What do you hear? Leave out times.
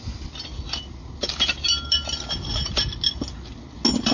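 Metal parts of a propeller puller clinking and clanking as it is fitted onto a boat's propeller: irregular sharp clinks with short ringing, a few louder knocks scattered through.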